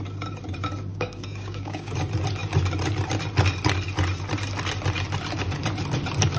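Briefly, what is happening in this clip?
Hand-crank stainless steel flour sifter being worked over a glass bowl.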